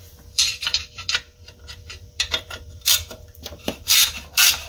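Sharp metal clicks and clinks of a socket and extension on the 10 mm clutch pressure-plate bolts as they are unscrewed by hand. The clicks come irregularly, a cluster about half a second to one and a half seconds in, then more from about three seconds on.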